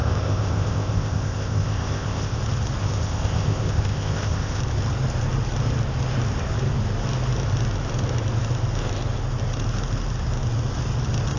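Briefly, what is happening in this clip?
Steady low rumble of road traffic under the even hiss of a heavy downpour.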